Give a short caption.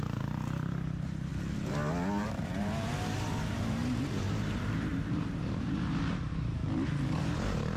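Dirt bike engines running hard as riders come through the course, the engine note rising and falling with throttle and gear changes.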